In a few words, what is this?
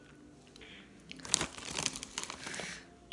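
handling noise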